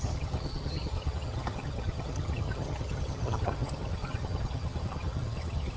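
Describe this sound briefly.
Shallow stream water gurgling and splashing close to the microphone as a water bladder is held in it and filled.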